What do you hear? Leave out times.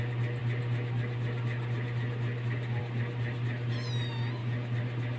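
About nine brief, high-pitched animal calls, scattered and irregular, each a quick gliding cry, over a steady low hum.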